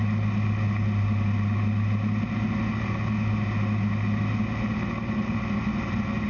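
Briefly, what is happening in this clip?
Piston engine and propeller of a Zlin aerobatic aircraft droning steadily as heard from inside the cockpit, loud throughout.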